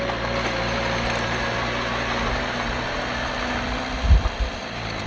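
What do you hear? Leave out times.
Diesel engine of a Komatsu D51PX bulldozer running under changing load, its pitch rising and falling in slow swells.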